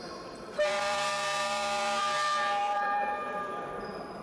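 Basketball scoreboard horn sounding once, about a second in: a loud, steady, buzzy blare lasting about two seconds, the signal that stops play.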